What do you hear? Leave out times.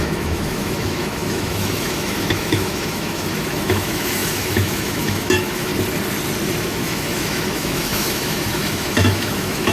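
Green bell pepper pieces sizzling as they fry in butter in a frying pan.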